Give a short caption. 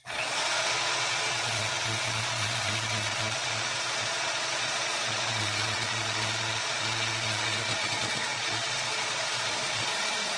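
Bauer 10-amp variable-speed portable bandsaw running and cutting through an aluminium extrusion tube, a steady motor sound with the blade rasping in the metal.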